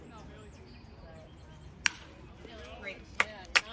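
A few single sharp smacks, one about one and a half seconds in and two more near the end, over faint murmuring voices of spectators.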